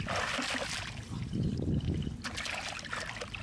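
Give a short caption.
Shallow, muddy paddy water splashing and sloshing in irregular bursts as hands sweep and grope through it.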